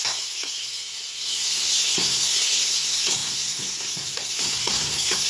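Sliced tomatoes, green chillies and onions sizzling in hot oil in an aluminium pot, stirred with a metal spoon that scrapes and knocks against the pot every second or so. The tomatoes are cooking down to soften.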